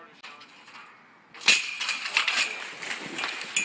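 A sudden loud splash about one and a half seconds in, as a person jumping off a trampoline drops into a swimming pool. The churning water carries on after it, with voices faintly around it.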